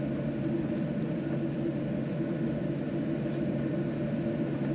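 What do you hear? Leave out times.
Steady cabin hum of a Boeing 737-700 taxiing, its CFM56-7B engines at idle power, with a few fixed low tones over an even rush of air.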